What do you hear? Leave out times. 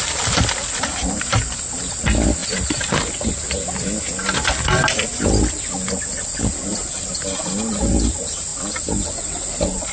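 A pig grunting now and then in low, rough grunts, among scattered sharp knocks.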